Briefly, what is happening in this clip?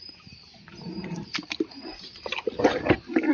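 Hippopotamus biting and chewing carrots.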